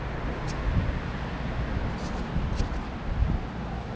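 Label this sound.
handling noise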